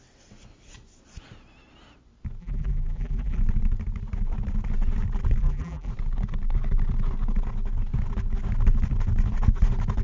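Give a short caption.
Hands rubbing and flicking close to a microphone, faint quick rustles and clicks.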